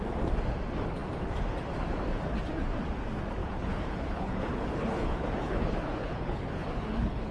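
Steady noise of a passenger ferry under way: a low engine rumble mixed with wind and water rushing past.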